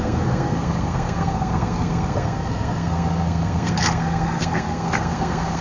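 A steady low mechanical hum, with a few sharp clicks about four to five seconds in.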